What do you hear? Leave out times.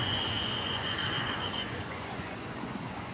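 Road traffic passing on a highway, a steady hum of vehicle engines and tyres.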